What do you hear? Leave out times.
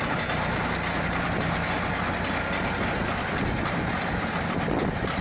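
Bulldozer diesel engine running steadily as the machine crawls on its hydrostatic drive, its steel tracks clattering with repeated short high squeaks.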